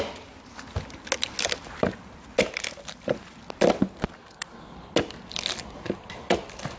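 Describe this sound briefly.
Hand axe striking wood.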